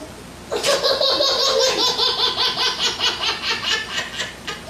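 Hearty laughter that breaks in sharply about a second in and rolls on in quick repeated pulses, dipping briefly near the end.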